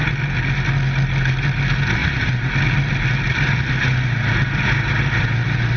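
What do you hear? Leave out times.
Dirt-track microstock race car's engine running hard under load, heard from inside the cockpit. Its steady low note rises and falls slightly, with road and wind noise over it.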